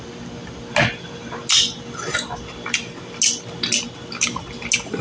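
A person chewing a mouthful of steamed crawfish, with about seven short, sharp wet mouth clicks and smacks spaced through the quiet.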